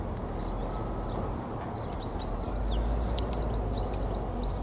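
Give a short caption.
Small birds chirping and singing in the surrounding trees, many short high notes through the whole stretch, over a steady background hiss.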